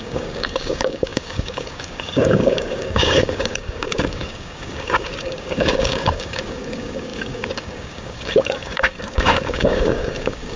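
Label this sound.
water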